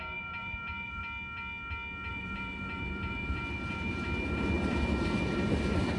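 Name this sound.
freight train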